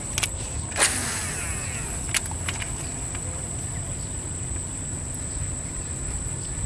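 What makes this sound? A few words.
insects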